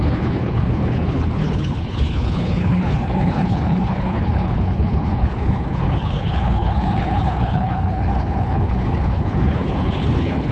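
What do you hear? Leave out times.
Racing go-kart lapping an indoor track, heard from on board.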